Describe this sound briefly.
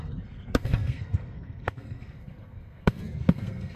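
Daytime fireworks display.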